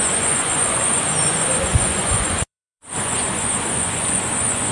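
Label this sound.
insects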